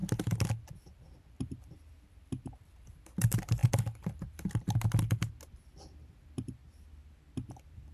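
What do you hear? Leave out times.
Typing on a computer keyboard: about five short bursts of quick keystrokes with pauses between.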